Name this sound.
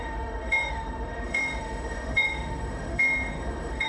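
crossing bell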